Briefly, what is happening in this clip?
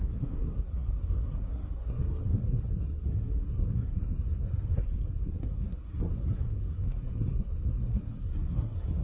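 Wind buffeting the microphone of a bicycle-mounted camera while riding, a steady low rumble with scattered light ticks and rattles.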